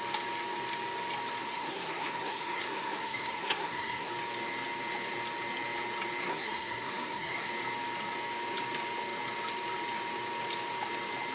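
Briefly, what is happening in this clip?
Electric food strainer running steadily as it pushes cooked vegetable pulp out of its spout: a constant hum with a steady whine and a few faint clicks.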